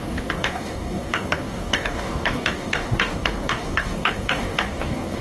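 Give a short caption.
Chalk tapping on a blackboard.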